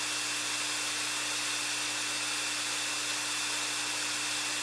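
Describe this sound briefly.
Electric hair dryer running steadily: an even rush of blown air with a constant motor hum and a thin high whine.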